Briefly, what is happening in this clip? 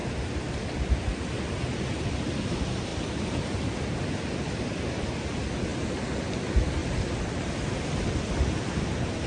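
Steady rushing noise of wind and surf on an open beach, with a few brief low thumps.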